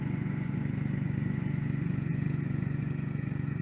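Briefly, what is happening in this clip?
Snapper rear-engine riding mower's 8 hp engine running steadily under load as it cuts grass, an even, unbroken hum.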